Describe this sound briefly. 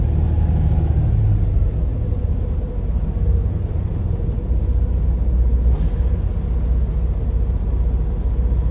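Diesel bus engine heard from inside the passenger saloon while under way, its low note swelling and easing as it pulls and backs off, with a faint turbocharger whine.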